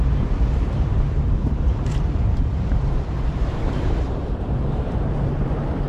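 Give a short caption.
Wind buffeting the microphone on a ferry's open bow deck, over the steady drone of the ferry's engine and water washing past. The engine's low hum fades in and out.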